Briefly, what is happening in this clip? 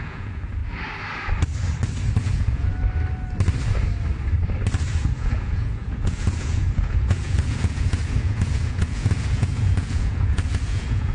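Aerial fireworks display.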